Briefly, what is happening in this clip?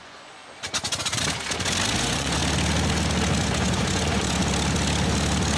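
Rolls-Royce Merlin V12 aero engine starting up on a ground-run stand.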